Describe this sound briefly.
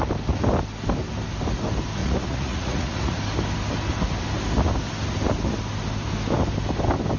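Abra water taxi's engine running steadily underway with a low drone.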